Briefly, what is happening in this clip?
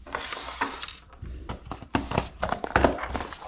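A small cardboard box being handled and opened by hand, with a thin metal tool.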